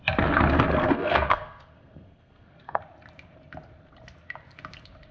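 Metal tongs stirring clams in a pot of hot cooking water: a burst of sloshing and clattering shells lasting about a second and a half, then scattered light clicks of the tongs against the shells over a faint steady hum.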